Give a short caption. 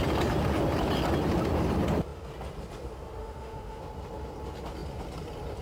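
Narrow-gauge coal wagons rattling past close by, their wheels clicking over the rail joints.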